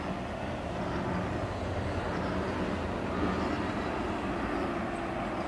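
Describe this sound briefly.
Bullfrogs in a mating chorus: deep, low croaks overlapping into a steady drone.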